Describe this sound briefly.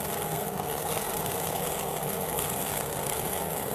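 Stick (SMAW) welding arc of a 1/8-inch E6010 electrode at about 85 amps, running a combined hot-and-fill pass uphill around a pipe joint. The arc noise is steady and unbroken throughout.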